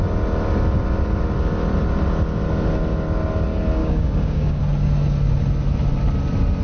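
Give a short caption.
MerCruiser 5.7-litre V8 sterndrive running under way, the runabout moving at speed over choppy water.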